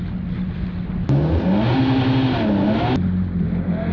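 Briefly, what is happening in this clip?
Jet ski engines running with a steady drone.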